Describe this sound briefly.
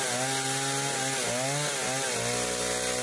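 Stihl two-stroke chainsaw at full throttle, cutting through a large log, its pitch wavering up and down as the chain loads and unloads in the wood.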